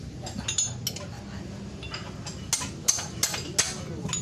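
A series of sharp metal clinks, several with a short ring, as a steel spanner works a bolt on a Toyota Kijang Innova's front steering knuckle and knocks against the metal.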